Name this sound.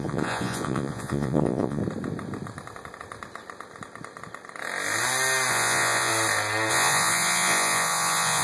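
chainsaw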